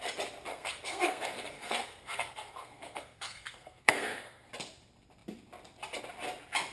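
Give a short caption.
Latex twisting balloon squeaking and rubbing in irregular bursts as it is twisted into a balloon animal.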